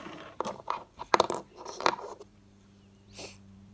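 Small plastic Lego minifigure parts being handled, giving a rustle and then a quick cluster of sharp clicks over the first two seconds, loudest around the middle of that cluster. After that only a faint steady hum remains.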